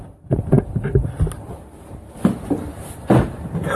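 Scattered light knocks and clicks of objects being handled on a wooden workbench, getting busier and louder near the end as aluminium plates are moved.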